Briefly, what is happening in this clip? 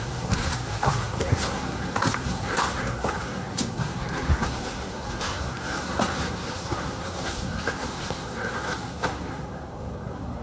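A hiker's footsteps on a dirt trail strewn with dry leaf litter.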